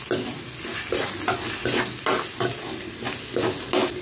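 Metal spatula scraping and clinking against a steel pan, about two to three strokes a second, as fried elephant-yam pieces are stirred into masala, with the oil sizzling underneath.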